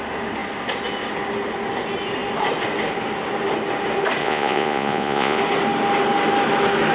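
A WCAM-3 dual-current electric locomotive hauling an express train approaches and runs past at speed, growing steadily louder. A steady hum runs under it, with occasional clicks of the wheels over rail joints.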